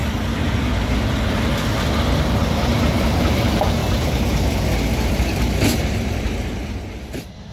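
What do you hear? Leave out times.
Diesel engine of a WM-15A track maintenance motor car running steadily as it shunts slowly past, growing louder as it nears.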